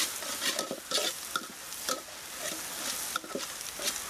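Metal spatula stirring and scraping across the bottom of a metal pot of sliced onions and dried red chillies frying in coconut oil, over a steady sizzle. The scrapes come in repeated short, uneven strokes, two or three a second.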